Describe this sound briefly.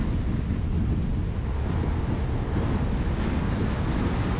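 A car pulling away and driving on.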